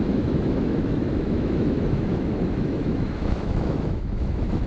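Wind buffeting the microphone on a moving motorcycle: a steady low rumble of rushing air with road and engine noise beneath it.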